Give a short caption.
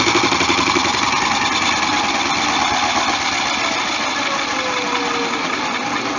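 Modified toy washing machine's motor and drum at full-speed spin, with a loud, steady whine.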